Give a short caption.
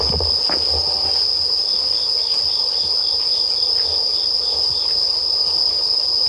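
A steady, high chirring of night insects.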